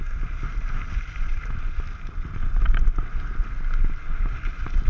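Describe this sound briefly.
Mountain bike riding down a rough dirt singletrack: a steady low rumble of wind and trail vibration on the camera microphone, with frequent clicks and knocks as the bike rattles over rocks and bumps.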